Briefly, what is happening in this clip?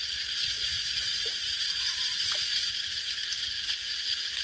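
Steady buzzing chorus of insects in the waterside vegetation.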